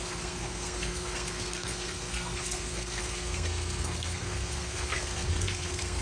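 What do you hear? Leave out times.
Steady rain with water trickling and running, scattered drops ticking throughout, over a faint steady hum.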